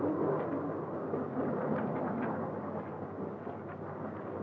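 Steady rushing roar of aircraft cabin noise inside the zero-gravity training airplane, flown on parabolic arcs to give brief weightlessness.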